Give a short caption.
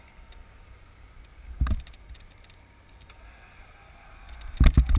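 Irregular gusts of low rumble with scattered knocks and rustles on an action camera's microphone, typical of wind and movement against the camera.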